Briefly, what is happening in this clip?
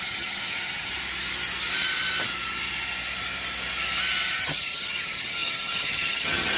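Road-striping truck's paint guns and glass-bead guns spraying a yellow line onto the pavement: a loud, steady hiss of pressurised spray, over the noise of the moving truck.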